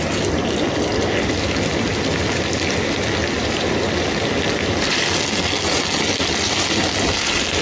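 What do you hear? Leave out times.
Shredded potato and garlic sprouts sizzling in a small frying pan over a camping gas stove while being stirred with chopsticks.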